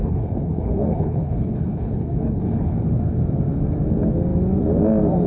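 Several motorcycles lapping a track, their engines heard over a steady low rumble; near the end an engine's pitch rises and falls as a bike revs through.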